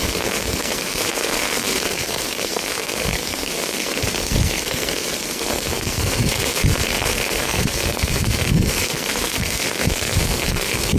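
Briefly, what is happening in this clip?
Steady rain falling: a continuous hiss with a few scattered low thuds at irregular moments.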